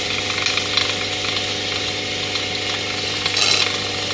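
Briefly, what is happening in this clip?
Small electric motor and gear drive of a restored vintage turntable running smoothly, cleaned and re-greased, with a steady low hum.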